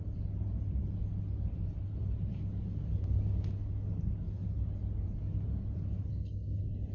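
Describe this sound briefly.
A steady low rumble with faint, scattered light clicks.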